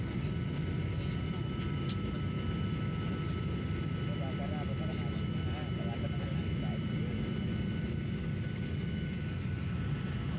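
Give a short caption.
Steady jet engine and airflow noise inside the cabin of a Boeing 737 in flight, heard from a window seat beside the engine: a loud low rumble with a few steady high whining tones over it.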